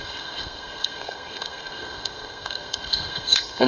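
Harbor Freight 8-inch folding saw's blade swung open and locking, with one sharp click near the end; a faint tick comes about a second in.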